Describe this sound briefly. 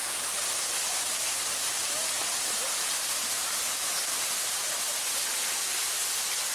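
Small artificial waterfall pouring steadily into a rock-edged pond, an even hiss of falling water.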